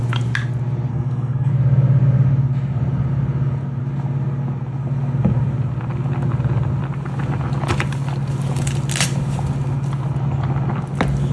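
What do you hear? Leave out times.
Cooking at the stove: a spoon knocking and scraping against a pot of simmering liquid, with sharp clicks now and then.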